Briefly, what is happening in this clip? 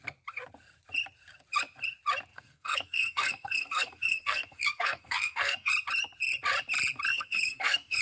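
Wooden bow drill with a lever hold-down press, bowed back and forth to grind the spindle into the fireboard for a friction-fire ember: a rhythmic, squeaky rasping with each stroke.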